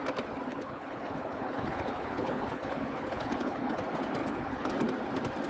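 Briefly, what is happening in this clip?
7¼-inch gauge Black Five miniature locomotive pulling its riding cars along the track: a steady rolling rumble of the wheels on the rails.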